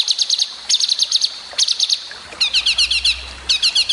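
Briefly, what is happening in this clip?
A small songbird singing sharp, rapid-fire phrases of quick repeated notes, trills and fast falling whistles, high-pitched.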